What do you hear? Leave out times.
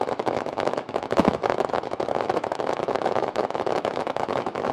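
Aerial fireworks display.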